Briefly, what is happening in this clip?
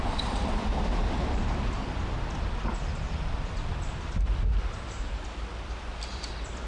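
Outdoor noise by a river: a steady hiss of moving water and air.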